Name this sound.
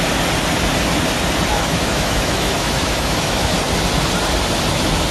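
river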